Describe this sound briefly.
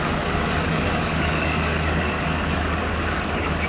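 Diesel engines of a Komatsu HM400 articulated dump truck and an excavator running steadily at idle, while the truck's dump body is held tipped up to unload soil.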